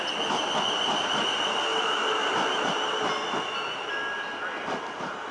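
South West Trains electric multiple unit running into the platform, its wheels clicking rhythmically over the rail joints. A steady high squeal sounds over the rolling noise and fades out a little past halfway.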